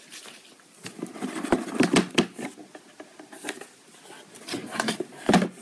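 A cardboard product box being opened and handled: scattered taps, scrapes and rustles, with a cluster of knocks about one and a half seconds in and a louder one near the end.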